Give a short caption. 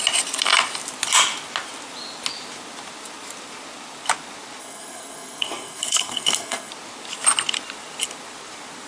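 Scattered light clicks and metallic clinks of a small OS Max .21 model engine being handled and set against its metal mount on an RC buggy chassis.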